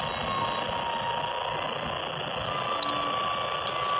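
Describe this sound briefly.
Loaded covered grain hopper cars rolling past on the rails, a steady rushing noise of wheels on track.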